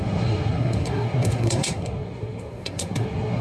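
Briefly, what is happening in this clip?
Kitchen scissors cutting through a raw crab's shell, with a few sharp snips and cracks.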